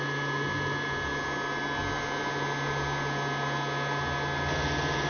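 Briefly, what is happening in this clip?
Casdon toy Dyson DC22 cylinder vacuum cleaner running with its small battery-powered suction motor, a steady whine.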